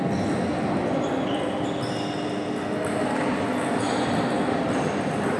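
Echoing sports-hall ambience at a table tennis tournament between points: a steady background murmur, with scattered short high pings and squeaks from play and footwork at the other tables.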